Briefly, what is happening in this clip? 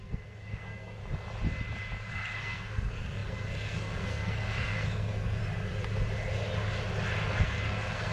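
Case IH 8010 combine harvester running under load while harvesting barley.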